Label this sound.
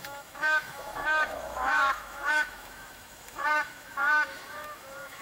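animal call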